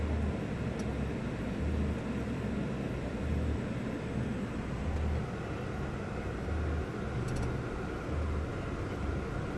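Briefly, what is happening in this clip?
Volvo B450R double-decker coach on the move, its engine and road noise heard as a steady rumble inside the cabin.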